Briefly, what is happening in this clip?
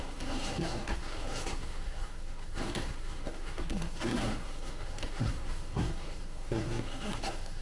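Irregular knocks, clicks and nylon rustling from a Kazumi X9 tent's pole and skin as the pole end is worked at the tent's corner. The cold-shrunk nylon skin will not stretch far enough for the corner to go on. A steady low rumble runs underneath.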